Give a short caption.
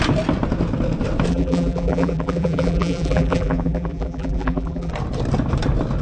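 Dry dog treats rattling and clattering as they are poured from a plastic tub into a plastic funnel and clear PVC pipe, a steady patter of many small hard pieces.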